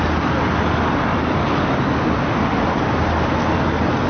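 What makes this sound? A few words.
traffic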